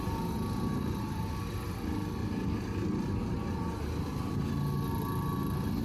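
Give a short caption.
Electric carpet-cleaning floor machine running steadily on carpet, a continuous motor hum with a faint steady whine.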